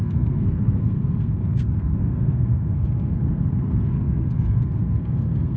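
Cabin noise of an Airbus A340-300 on final approach: a steady, loud low rumble of the engines and air rushing past the airframe, heard inside the passenger cabin.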